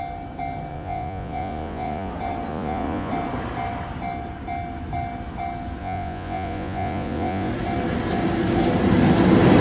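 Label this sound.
level crossing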